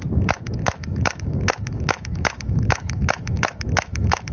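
Rapid semi-automatic 9mm pistol fire with full metal jacket rounds: a steady string of about a dozen sharp shots in quick succession, roughly three a second.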